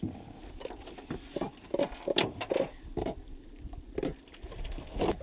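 Handling noise as a blue catfish is worked free of the hook in a landing net and lifted out: a run of irregular knocks, clicks and rattles from the net, hook and fish.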